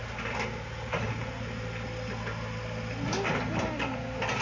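Mini excavator's diesel engine running steadily while it digs soil, with a few sharp knocks and a brief rising and falling whine near the end.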